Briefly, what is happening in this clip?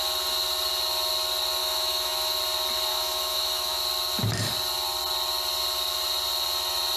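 Steady, unchanging whine of a power tool running in the background.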